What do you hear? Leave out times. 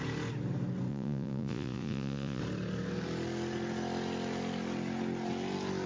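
Engines of two demolition-derby cars, a Buick and a Saturn, revving hard and unevenly, their pitch rising and falling again and again as the cars shove against each other.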